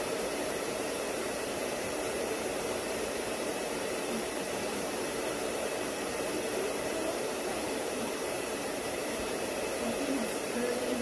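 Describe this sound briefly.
Hand-held hair dryer blowing steadily on a dog's damp coat.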